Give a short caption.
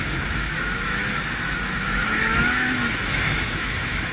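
Ski-Doo 800 snowmobile's two-stroke twin engine running while riding, its note rising and falling several times as the throttle is eased and opened again. A steady rushing noise runs underneath.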